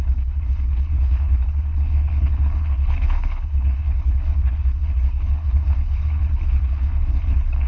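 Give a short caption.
Onboard sound of a Mazda MX-5's four-cylinder engine and tyres on the road: a steady low rumble while driving, with a few brief clatters along the way.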